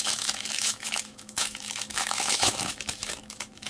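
Plastic wrapper of a Topps baseball card pack crinkling as hands tear it open: a dense, crackly rustle lasting about four seconds.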